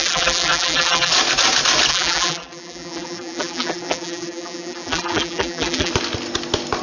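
Cauliflower rubbed fast against a metal box grater on a plastic cutting board: quick, even rasping strokes, then about two and a half seconds in the rasping stops and only scattered light clicks and taps follow.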